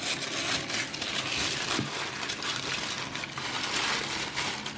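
Plastic wrapping crinkling and rustling as hands peel and pull it open, with one sharp click about two seconds in.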